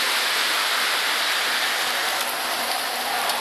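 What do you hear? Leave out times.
Heavy rain and floodwater running along a flooded street, a loud steady hiss.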